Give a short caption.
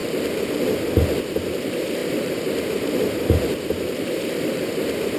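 Rushing water of a river rapid, a steady loud rush, with a few dull low thumps scattered through it.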